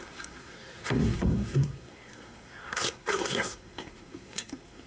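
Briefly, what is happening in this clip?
Metal spoon scraping and clicking against roasted beef marrow bones as the marrow is scooped out, a run of irregular sharp clicks.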